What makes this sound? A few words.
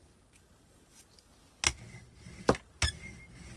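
brayer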